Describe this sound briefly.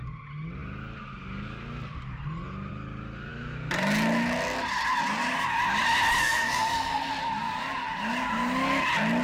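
Car doing burnouts and donuts.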